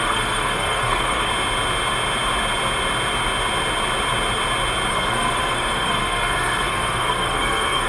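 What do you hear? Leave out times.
Steady jet cockpit noise heard from inside the canopy: engine and rushing air as an even roar, with a few constant high whines running through it.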